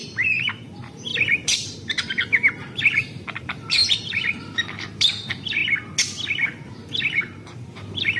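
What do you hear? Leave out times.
Pet parakeets chirping and chattering.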